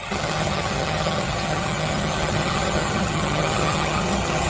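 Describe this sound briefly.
Sonalika tractor's diesel engine running steadily as it drives a PTO rotary mulcher through dry sugarcane trash.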